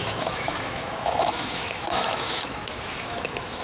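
Cats eating dry kibble from a plastic tub: scattered crunches and clicks, the sharpest about two seconds in.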